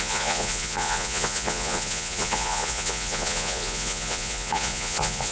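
Chopped shallots, ginger, garlic and curry leaves sizzling in coconut oil in a nonstick pan, stirred with a wooden spatula that scrapes through them; a few sharper clicks about four and a half seconds in.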